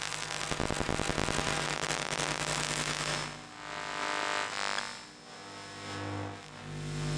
Rue de lOrme de Chamars, Besançon, France - Borne velocity - Arsenal
micro Elektrosluch 3+
Festival Bien urbain
Jérome Fino & Somaticae